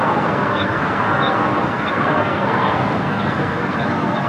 Paisaje sonoro en lo alto de la sierra (900m). Sonidos distantes del tráfico y maquinaria agricola conviven con las aves que habitan en la vegetación que se extiende por la ladera.
Spain, 24 July 2011